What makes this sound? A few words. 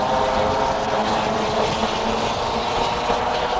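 car engine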